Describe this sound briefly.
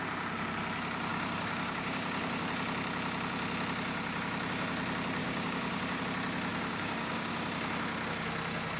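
Small 18-horsepower Yanmar diesel tractor engine running steadily, heard close up from the driver's seat as the tractor is driven.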